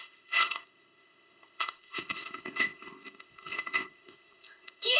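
Light plastic clicks and rattles as a toy train engine and tender are worked out of a clear plastic packaging tray. Near the end a child gives a loud, long high call that jumps up in pitch and then slowly falls.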